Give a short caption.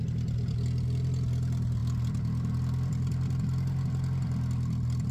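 Opel truck's petrol engine idling steadily and evenly, running on all its cylinders.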